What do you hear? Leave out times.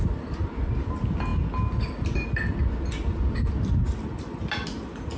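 Metal spoon clinking and scraping against ceramic rice bowls, the sharper clinks ringing briefly, mixed with the low noise of chewing during a meal.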